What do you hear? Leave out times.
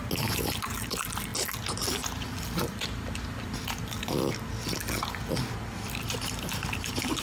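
French bulldog chewing banana from a hand, close up: an irregular run of soft mouth clicks and lip smacks, with a few louder smacks.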